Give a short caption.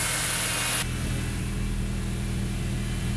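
Chevy LUV's four-cylinder engine idling steadily.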